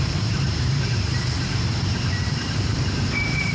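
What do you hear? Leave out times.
Forest ambience.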